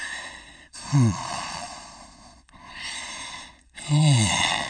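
A person sighing: a series of breathy exhales, two of them voiced and falling in pitch, about a second in and about four seconds in.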